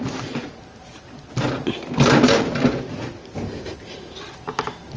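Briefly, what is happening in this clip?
Irregular clattering and rustling handling noise as a hand-held phone camera is carried around an equipment rack, in three short spells.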